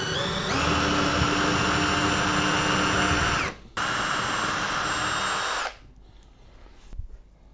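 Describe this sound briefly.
Cordless drill boring into a piece of driftwood.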